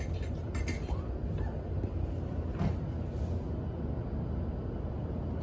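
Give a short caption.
Scattered clinks and knocks.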